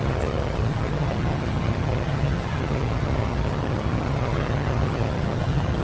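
Steady outdoor background hiss with low rumbles of wind on the microphone, and a single short tap about two and a half seconds in. No bird calls stand out.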